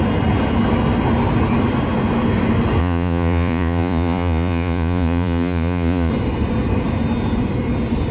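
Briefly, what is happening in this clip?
Distant Norfolk Southern intermodal freight train passing across the water: a steady low rumble that slowly fades as the train moves off.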